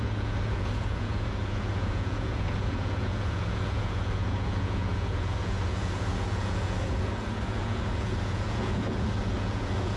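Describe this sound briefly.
Steady low drone of heavy diesel machinery as a CAT log loader grapples logs off a logging truck, with scattered knocks and clunks of logs.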